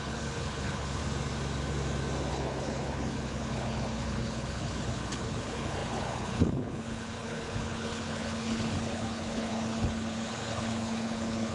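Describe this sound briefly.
Bucket truck's engine running with its hydraulic system working the aerial boom as it is swung and lowered: a steady hum with a held whine that drops out for a moment and comes back.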